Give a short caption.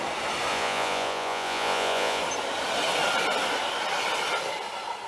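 Passenger train hauled by an electric locomotive passing close at speed.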